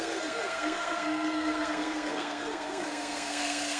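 Stadium crowd noise between plays of a football game, with wavering voice-like calls and a steady held tone that starts about a second in.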